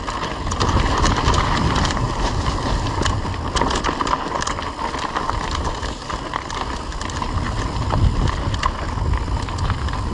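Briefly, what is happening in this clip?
Mountain bike rolling along a narrow dirt and gravel singletrack: knobby tyres crunching over grit and stones, with frequent small rattles and clicks from the bike and wind on the microphone. The noise swells and dips with the terrain and includes a steady whine.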